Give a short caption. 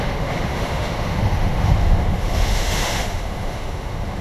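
Ocean surf.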